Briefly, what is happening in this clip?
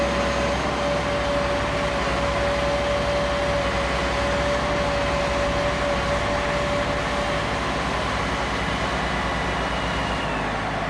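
A Fendt 936 tractor's diesel engine and its trailed wood chipper run steadily, with no wood being fed.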